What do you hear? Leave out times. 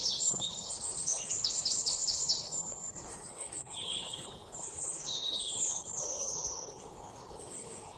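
Small songbirds chirping and trilling.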